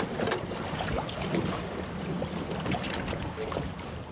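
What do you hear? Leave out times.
Wind buffeting the microphone over water lapping at a small boat, with scattered clicks and knocks as a dip net scoops live shrimp out of the livewell.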